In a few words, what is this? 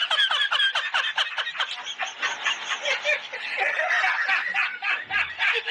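laughter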